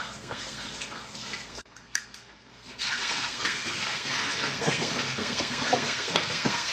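Juice gushing from upturned plastic bottles into a large plastic tub of punch, a steady splashing pour. It dips about one and a half seconds in and picks up again, louder, a second later, with a few sharp glugs near the end.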